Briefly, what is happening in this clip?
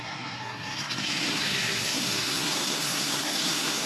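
Wood-Mizer band sawmill running.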